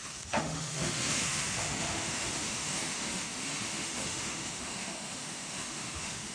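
Beef burger patties sizzling on a gas grill, a steady hiss as fat from the meat drips into the flames and makes them flare up. A single sharp knock about half a second in.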